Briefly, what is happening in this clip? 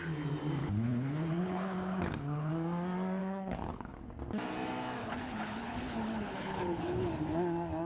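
Rally cars being driven flat out past the spectator one after another. Their engines rev hard, and the pitch climbs and drops sharply with each gear change and lift, with tyre noise in the corners.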